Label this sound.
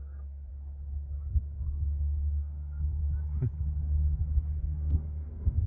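goose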